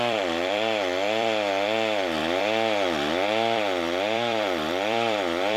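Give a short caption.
Stihl 070 two-stroke chainsaw running at full throttle as it cuts through a large tree trunk.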